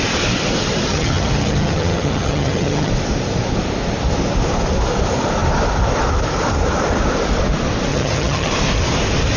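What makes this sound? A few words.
ocean waves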